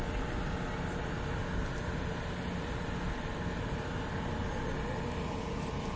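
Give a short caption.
Light rail train running: a steady rumble under a constant electric motor hum.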